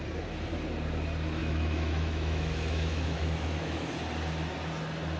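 A steady low rumble from a television playing in the room.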